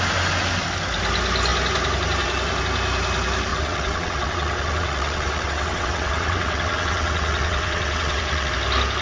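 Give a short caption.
Komatsu crawler bulldozer's diesel engine running steadily.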